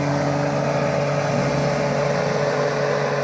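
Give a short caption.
VW Syncro van's engine crawling over a rutted dirt track.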